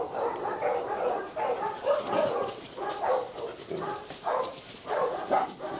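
Rottweiler puppies yipping and barking in play, short barks in quick succession with brief breaks.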